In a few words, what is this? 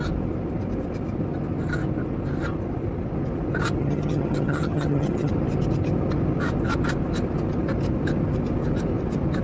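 putty knife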